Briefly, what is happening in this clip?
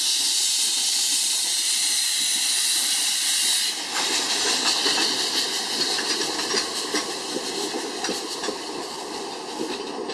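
Saxon IV K narrow-gauge steam locomotive 99 1594-3 moving off with its cylinder drain cocks open, a steady hiss of steam that grows louder as it comes closer.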